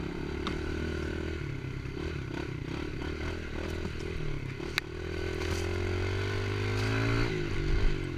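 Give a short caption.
Pit bike's small single-cylinder engine running as it is ridden, revs rising and falling with the throttle, along with rattling from the bike over rough ground.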